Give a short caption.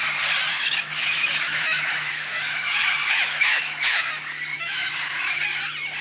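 A large flock of parrots calling all at once, a dense din of overlapping squawks.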